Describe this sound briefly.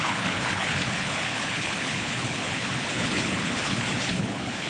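Heavy rain and hail falling hard on a deck and metal patio furniture, a dense steady hiss.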